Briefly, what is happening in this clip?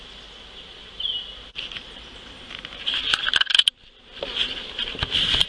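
Honeybees buzzing around an opened nuc over a steady high insect drone.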